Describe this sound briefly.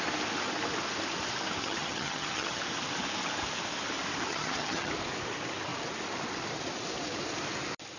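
Water from a small waterfall splashing over rocks into a pool: a steady rush of flowing water.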